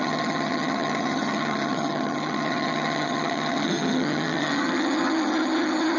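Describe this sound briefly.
ECHO two-stroke backpack leaf blower engine idling.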